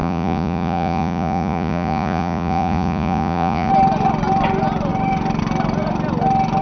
Porto, Passeio Allegre - fishermen at work
seaside, fishermen at work
Portugal, 16 October 2010